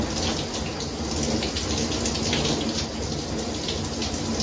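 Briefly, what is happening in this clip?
Shower spray running steadily and splashing onto a person's head and hair and into the tub, with irregular splatters as the water falls through his hands and hair while he rinses.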